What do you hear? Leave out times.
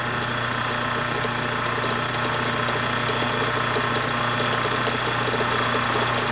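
Watchmaker's lathe motor running with a steady hum while a hand tool scrapes leftover solder off a spinning brass clock barrel, with a hiss over the hum.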